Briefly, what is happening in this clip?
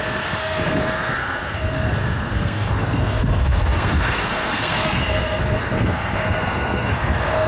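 Embraer E175 regional jet's twin turbofan engines running with a steady high whine over a broad rush as the jet rolls along the runway, growing slowly louder.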